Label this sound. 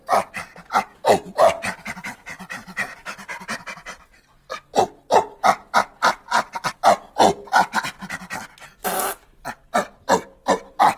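animal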